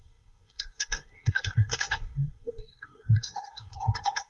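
Typing on a computer keyboard: an irregular run of soft key clicks starting about a second in, as a short phrase is typed.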